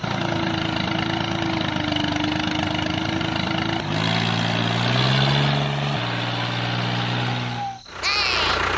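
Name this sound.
tractor engine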